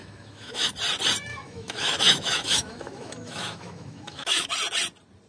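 Hand file rasping back and forth on the wooden handle scales of a cleaver, in short groups of quick strokes, about ten strokes in all.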